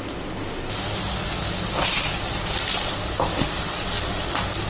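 Mushroom masala sizzling in a hot pressure cooker as soaked basmati rice is poured in, with a few light crackles. The hiss brightens about a second in.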